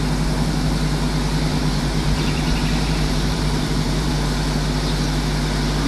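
Steady low hum with an even hiss, no distinct sound from the stork.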